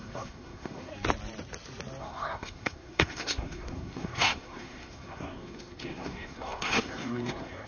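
Spade blades digging into hard, stony soil: a few sharp scrapes and strikes a second or more apart, with indistinct voices of the diggers around them.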